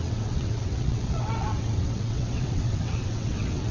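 A steady low hum with one faint, short bird call, a honk, about one and a half seconds in.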